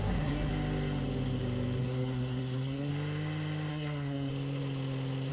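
Chainsaw mounted in a chainsaw mill running steadily under load as it rips lengthwise through a log; its pitch rises a little about three seconds in, then holds.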